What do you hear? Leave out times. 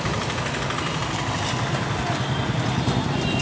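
Motorcycle and other road-vehicle engines running steadily in street traffic.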